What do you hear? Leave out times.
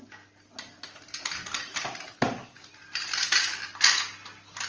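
Plastic Tobot transforming robot-car toy being handled, its hard plastic parts clicking, knocking and clattering in irregular bursts, over a faint steady hum.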